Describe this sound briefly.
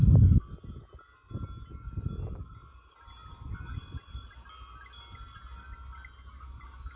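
Bells on a herd of goats clinking and tinkling, many small scattered rings, as the goats walk across the road.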